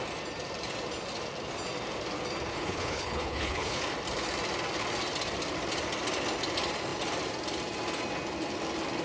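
Narrow-gauge coal-fired steam locomotive No. 22 running slowly into the station with its passenger cars, a steady mix of engine and wheel-on-rail noise.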